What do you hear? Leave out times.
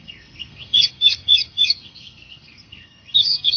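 Male oriental magpie-robin singing: loud, rapid phrases of clear whistled notes, mostly quick downward sweeps.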